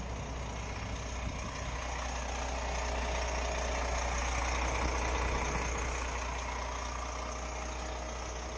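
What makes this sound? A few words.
truck engine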